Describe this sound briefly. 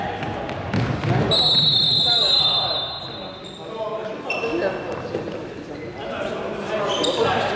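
Futsal being played in an echoing sports hall: players calling out, and the ball being kicked and bouncing on the wooden floor.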